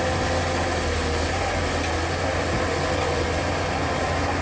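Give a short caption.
Heavy diesel engines of earthmoving machines running steadily: a Shantui crawler bulldozer pushing soil and a tipper dump truck with its bed raised, unloading.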